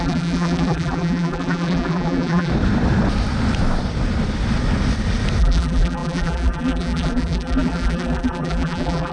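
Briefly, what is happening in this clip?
Motorcycle riding at road speed: steady wind noise on the microphone over the engine's drone and tyre noise.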